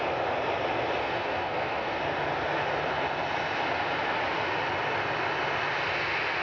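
McDonnell Douglas MD-81 airliner's two rear-mounted Pratt & Whitney JT8D turbofans at go-around power as it climbs away, a steady, loud jet noise that shifts slightly higher in pitch in the second half.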